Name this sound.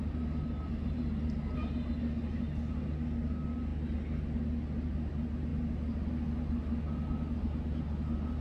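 diesel engine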